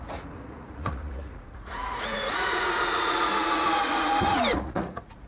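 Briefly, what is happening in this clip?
Makita DHP481 18V brushless cordless driver-drill driving a wood screw into a timber beam. After a few clicks as the bit is handled.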